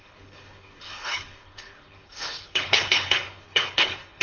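Metal spatula scraping and knocking against a stainless-steel kadai as chopped green onions are stirred. One softer scrape about a second in, then from about halfway a quick run of strokes, three or four a second.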